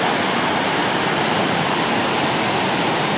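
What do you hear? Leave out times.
Floodwater of a swollen creek pouring across a washed-out road and spilling over its edge like a small waterfall: a steady, unbroken rush of water.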